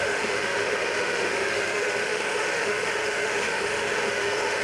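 Hand-held hair dryer running steadily, blowing air through short hair: an even rush of air with a steady motor hum underneath.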